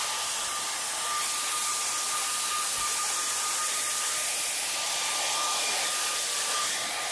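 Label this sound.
hot-air blower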